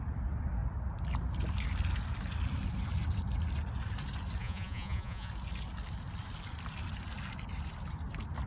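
Water running and trickling, as when a hose waters in the backfilled soil around the sides of a preformed pond, starting about half a second in and stopping near the end. A low rumble runs underneath.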